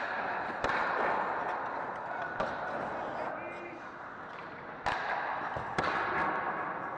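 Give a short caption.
Ice hockey play close to the goal: skate blades scraping and carving the ice in swells, with sharp knocks of sticks and puck against pads, ice and boards.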